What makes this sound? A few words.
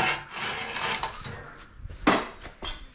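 metalwork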